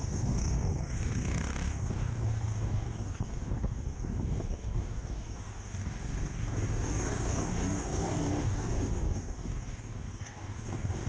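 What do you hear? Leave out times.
On-board motorcycle engine running while riding a rough, puddled dirt track, its rumble easing and picking up with the throttle, with wind noise on the microphone.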